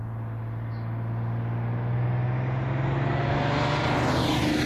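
Audi A6 C5 2.5 TDI V6 diesel engine and exhaust at a steady drone as the estate car drives toward the listener, growing steadily louder with rising tyre noise until it passes close near the end.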